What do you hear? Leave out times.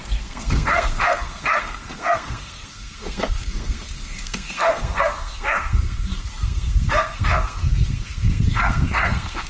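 Farm animals bleating in quick runs of short, high calls, again and again.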